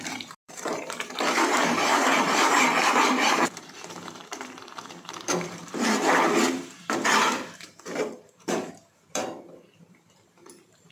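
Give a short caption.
Steel spoon stirring and scraping a thick paneer mixture against a non-stick pan.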